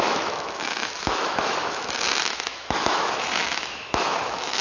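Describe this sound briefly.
Consumer fireworks firing in rapid succession: a steady run of launch bangs and aerial bursts with crackle.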